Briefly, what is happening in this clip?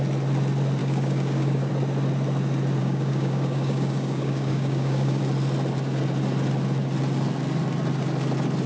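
Robinson R44 Raven helicopter heard from inside the cabin during takeoff and climb-out: its six-cylinder Lycoming piston engine and rotors make a loud, steady drone.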